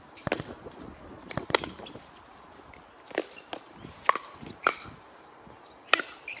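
Pickleball paddles hitting the plastic ball in a fast doubles rally: a string of sharp, hollow pops, about eight, coming every half second to a second at an uneven pace.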